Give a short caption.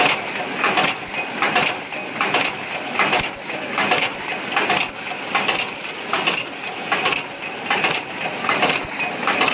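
MB-12/22 paper cup forming machine running.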